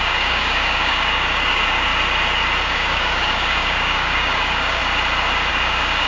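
Steady drone of a Cessna 172's engine and propeller heard inside the cockpit on final approach, even and unchanging throughout.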